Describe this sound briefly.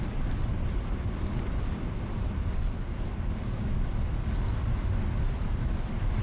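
Wind buffeting the microphone of a camera on a moving bicycle, a steady low rumble.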